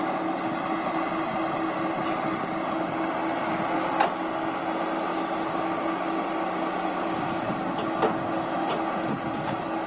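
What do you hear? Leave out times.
Timberpro TF840B forwarder's diesel engine and hydraulics running steadily under load with a constant whine while its crane grapple works logs.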